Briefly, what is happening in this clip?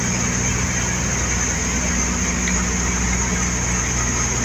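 Steady drone of a Dash 8 Q200's two Pratt & Whitney Canada PW123 turboprop engines heard inside the cockpit: a low hum with a thin, constant high whine above it.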